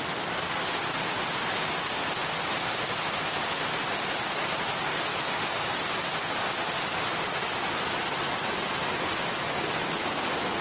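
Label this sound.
rain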